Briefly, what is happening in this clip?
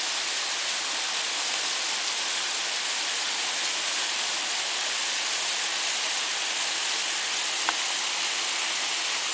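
Small waterfall spilling down rock into a pool: a steady, even rush of falling water, weighted toward the high end.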